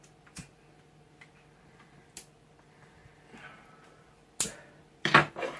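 A lighter clicks about four and a half seconds in, followed by a quick run of short puffs as a tobacco pipe is drawn on and lit. A few faint clicks come before it.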